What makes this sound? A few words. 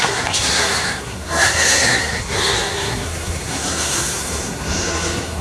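breathing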